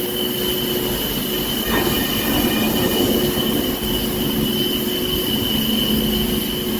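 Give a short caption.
Detachable chairlift terminal machinery running as a chair rolls through and out of the terminal: a steady mechanical rumble and hum.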